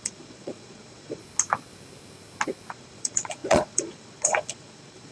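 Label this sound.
computer mouse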